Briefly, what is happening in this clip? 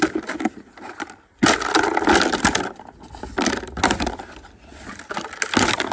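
Rubber boots stomping on a large black plastic plant pot, the plastic cracking and snapping apart under each stomp.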